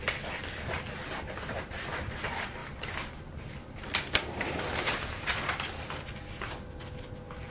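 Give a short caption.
Paper drawing sheets being handled and slid across a drawing board, rustling on and off.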